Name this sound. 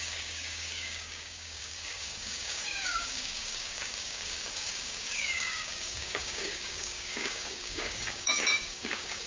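frying food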